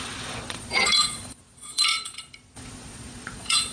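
Steel differential parts and tools clinking: several light metallic clinks with a short ring, as the axle output flange is worked off the differential housing and handled.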